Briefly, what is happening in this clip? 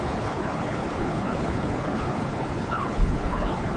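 Steady rush of sea surf and wind on a rocky shore.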